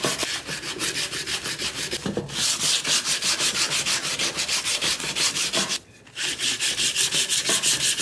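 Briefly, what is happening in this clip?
Hand sanding of a wooden strip with a folded sheet of sandpaper.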